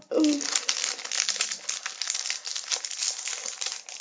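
Foil wrapper of a Match Attax trading-card pack crinkling and crackling without a break as it is twisted and pulled open by hand.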